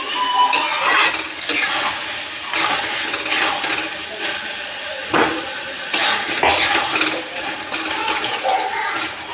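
Metal spatula stirring and scraping grated-carrot halwa in a steel kadhai as it cooks in ghee, with irregular scrapes and knocks against the pan; the loudest knock comes about five and a half seconds in.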